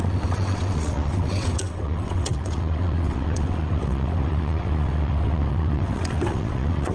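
Sharp clicks and knocks of an RV power plug being seated in a campground power pedestal and its cover handled, a few times, over a steady low drone.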